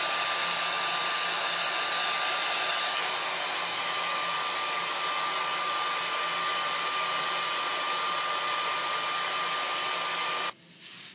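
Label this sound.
hair dryer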